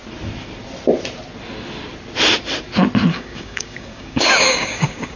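Two long-haired cats in a standoff, hissing at each other in a few short bursts, with the loudest and longest hiss about four seconds in.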